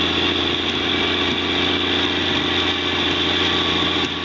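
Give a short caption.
A loaded log truck's diesel engine runs steadily under a constant rush of road and wind noise as the truck travels.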